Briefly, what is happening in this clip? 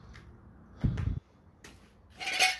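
Rummaging in a metal tool-chest drawer.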